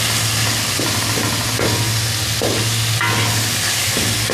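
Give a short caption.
Onions frying in oil in an aluminium pot, with a metal spoon scraping and knocking against the pot as they are stirred.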